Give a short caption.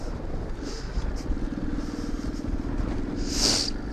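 Small 110 cc single-cylinder four-stroke motorcycle engine running steadily at low speed as the bike rolls along.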